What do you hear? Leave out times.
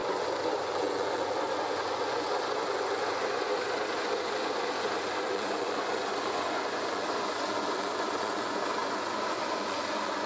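Search-and-rescue helicopter hovering low, its rotor and turbine engines making a loud, steady din.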